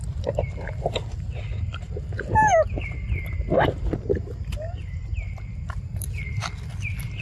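Macaque calls: a short squeal falling in pitch about two and a half seconds in, then a louder, lower call about a second later. Behind them a high, short falling chirp repeats a little more than once a second.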